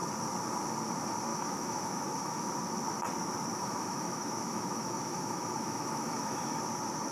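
Steady outdoor insect chorus with a high, even hiss, broken once by a single sharp pop about three seconds in.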